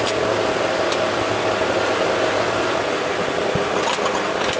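Steady mechanical hum throughout, with a few light clicks and knocks: one near the start, one about a second in, and two close together near the end.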